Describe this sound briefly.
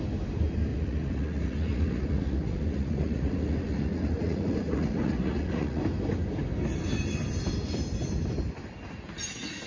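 Freight train cars rolling past at close range: a steady rumble of steel wheels on rail.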